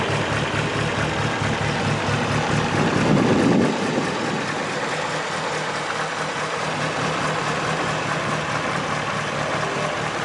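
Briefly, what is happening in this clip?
1960 MG Twin Cam coupé's twin-overhead-cam four-cylinder engine idling steadily.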